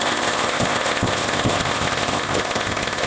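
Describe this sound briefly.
Mitsubishi Canter truck's diesel engine running steadily at idle with an even clatter.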